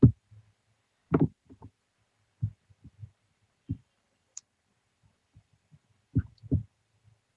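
Soft, irregular low thumps and knocks coming through a video-call line, with a brief high-pitched blip about four seconds in.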